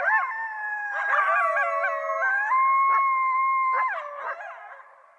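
A pack of coyotes howling together, several voices at once at different pitches: short rising calls at the start, then long held howls, breaking off with falling notes about four seconds in and fading out about a second later.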